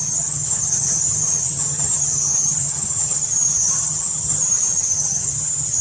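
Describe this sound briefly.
Insect chorus in the forest.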